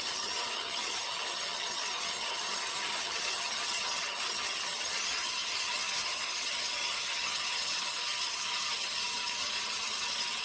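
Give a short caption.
Sawmill band saw running steadily, an even machine noise with a few held tones that does not change in level.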